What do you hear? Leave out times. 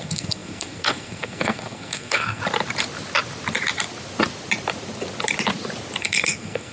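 Scattered faint clicks and taps of hard plastic toy parts being handled: small pink clips pressed onto the rims of a clear plastic two-layer cake mold.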